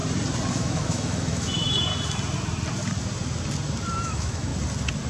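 Steady low outdoor background rumble, with a faint short high chirp about one and a half seconds in.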